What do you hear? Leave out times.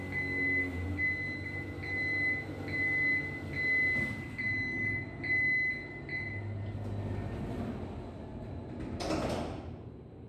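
Mitsubishi freight elevator.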